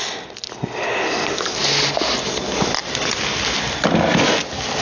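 Plastic supplement tub and small plastic scoop being handled: light rustling and scattered clicks as a dose of glutamine powder is scooped out, then a couple of sharper knocks about four seconds in as the tub is set back on a shelf.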